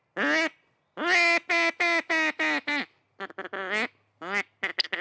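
Duck call blown in a run of quacks: a single quack, then a string of about six, then shorter, quicker quacks near the end.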